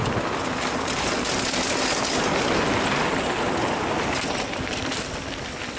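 Mountain bike riding fast down a dirt flow trail through berms: wind rushing over the microphone, tyres crunching on dirt and loose gravel, and the bike rattling and clicking over bumps.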